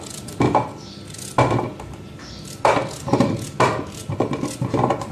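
Raw pumpkin being cut into chunks over a stainless steel bowl: about five sharp knocks, each with a short metallic ring, and a few lighter clicks between them.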